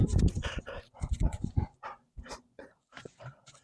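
An animal close to the microphone, panting and whining in short irregular bursts that are loudest in the first two seconds and then thin out.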